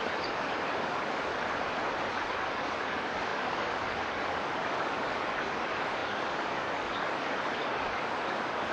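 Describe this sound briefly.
Mountain creek flowing: a steady, even rush of running water.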